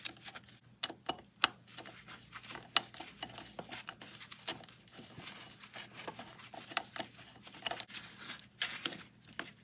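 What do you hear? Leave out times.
Gloved hands handling braided AN hose lines and anodized metal fittings: rustling with scattered light metallic clicks and clinks.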